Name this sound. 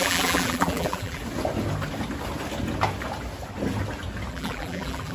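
pouring liquid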